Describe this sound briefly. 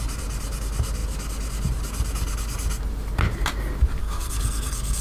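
Alcohol marker brush nibs stroking and rubbing on sketchbook paper to blend grey swatches: a soft, steady scratchy sound.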